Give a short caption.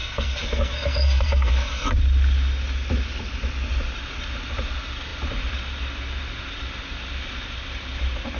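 Low rumble of a moving vehicle.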